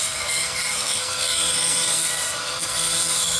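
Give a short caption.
Electric angle grinder grinding the heads of door bolts round, so that a wrench can no longer grip them: a steady motor whine over gritty grinding. The grinding drops away briefly several times, and each time the whine rises a little.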